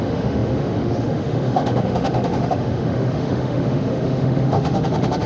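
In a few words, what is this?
lottery ticket scratching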